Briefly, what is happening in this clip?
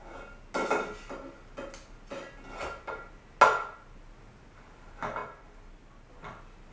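Metal pot lid being banged and knocked about on the floor by a baby: irregular clattering knocks, many with a short metallic ring.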